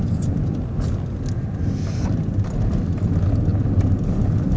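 Steady low rumble of a car driving, heard from inside the cabin, with a few faint ticks.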